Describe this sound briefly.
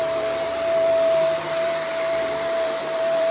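Shark Vertex AZ2002 Powered Lift-Away upright vacuum running on carpet: a steady whine over the rush of suction.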